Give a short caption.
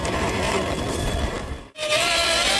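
Traxxas TRX-4 1/10-scale RC crawler's electric motor and gears whining, the pitch rising and falling with the throttle.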